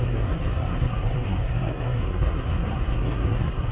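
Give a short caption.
Automatic car wash running, a steady rush of water spray and machinery heard through glass, with a low rumble and an even hiss.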